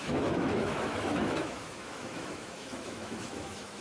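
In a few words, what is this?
thunderstorm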